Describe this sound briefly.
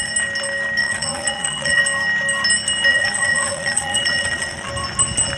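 Many bells worn by a walking herd of cattle, ringing and clinking continuously at several different pitches, with overlapping tones that sustain.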